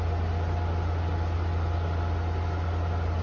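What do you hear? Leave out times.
Tractor diesel engine running steadily under load while pulling a corn planter, heard from inside the cab as a loud, even, low drone with a steady hum.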